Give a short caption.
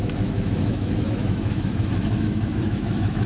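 Turbocharged Chevrolet Malibu engine idling steadily, with people talking in the background.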